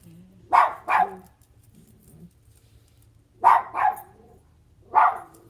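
A dog barking: five short barks, two quick pairs followed by a single bark near the end.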